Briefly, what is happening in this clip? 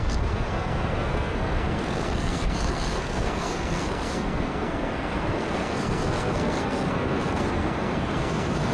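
Steady wind rumbling on the microphone over breaking surf.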